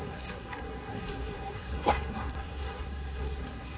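Outdoor car-market ambience: a low steady rumble with faint distant voices of people talking, and one brief pitched blip about two seconds in.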